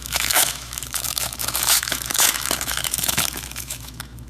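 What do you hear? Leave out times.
Wrapper of a 2019 Donruss baseball card pack being torn open and crinkled in the hands, in three spells of crackly rustling with two short quiet gaps between them.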